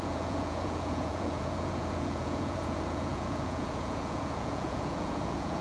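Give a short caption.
Diesel engine of a limited express diesel train running at speed, heard from inside the passenger car.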